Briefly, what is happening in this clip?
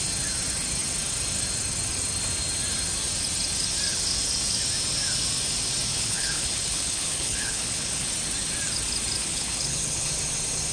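Rural outdoor ambience.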